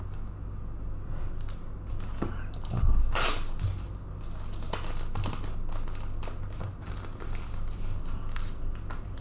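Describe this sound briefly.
Trading-card packaging being torn and crinkled open, with scattered clicks and handling noises.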